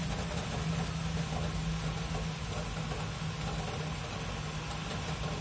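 Steady rain falling, with a steady low hum underneath that weakens about four seconds in.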